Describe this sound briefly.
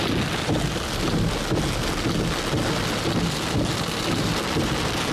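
Heavy rain pouring down, a loud, dense, steady hiss of rain striking surfaces.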